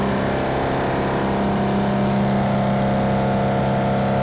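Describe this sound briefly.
Towable wood chipper running loudly at working speed as a tree trunk and branches are fed through it, a steady engine drone with the whine of the cutter.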